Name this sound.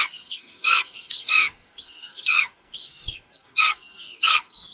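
buzzard chick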